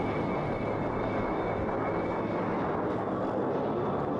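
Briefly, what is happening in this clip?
Jet engines of a formation of F-16 Fighting Falcon fighters passing overhead: a steady, even roar.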